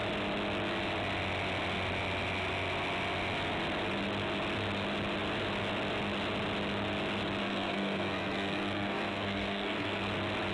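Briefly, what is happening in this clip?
Electric motor and propeller of a radio-controlled Cessna 172 model in flight, heard from a camera under the wing: a loud, steady drone mixed with wind rush, its pitch shifting slightly a couple of times.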